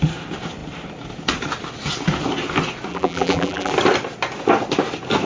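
Cardboard toy box being opened and handled by hand: a run of short scrapes, taps and rustles of the cardboard flap and packaging.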